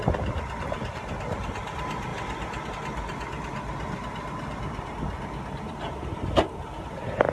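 Wind buffeting the phone's microphone on an open mountain summit: a low, uneven rumble, with a light tap about six seconds in.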